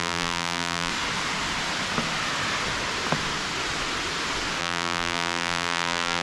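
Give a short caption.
Waterfall falling in a steady, even rush of water noise, heard up close.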